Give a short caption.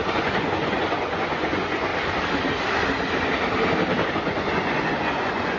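Express train passing at speed behind two ALCo diesel locomotives.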